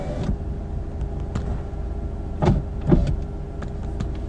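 Car at a standstill with a steady low rumble; an electric window motor whines briefly and stops about half a second in. Two dull knocks about half a second apart come around the middle.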